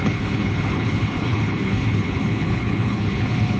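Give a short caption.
Cabin noise of a Boeing 777-300ER climbing, heard at a window seat beside its GE90-115B engine.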